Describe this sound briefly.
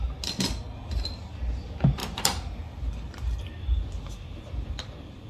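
A handful of small, sharp clicks and taps, spread out irregularly, from makeup being handled: an eyeshadow palette and brush being picked up and moved.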